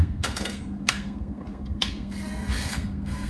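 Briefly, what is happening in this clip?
Handling a cordless drill-driver and small parts at a workbench: a string of irregular clicks, rattles and short scraping noises.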